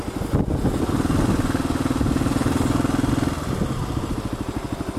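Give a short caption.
Motorcycle engine heard from on board, running at steady low revs with short dips as the throttle is eased.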